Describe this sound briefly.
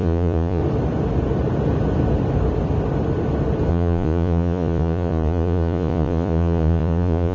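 Steady in-flight cabin noise of a jet airliner: a constant low engine and airflow roar.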